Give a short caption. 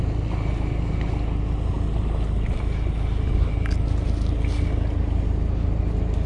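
Steady wind rumble on the microphone and moving water, with the even drone of a passing motorboat's outboard engine underneath.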